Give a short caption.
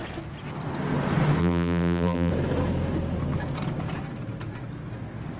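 Toyota 4Runner driving a dirt trail.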